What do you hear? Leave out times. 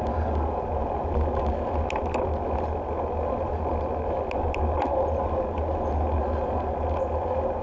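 Bicycle ride on a trail.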